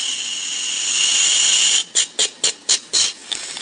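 A steady high hiss with a faint whistling edge, which breaks off about halfway through into a quick, slightly uneven run of short hissing bursts, about four a second.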